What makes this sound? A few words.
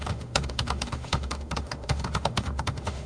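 kitchen handling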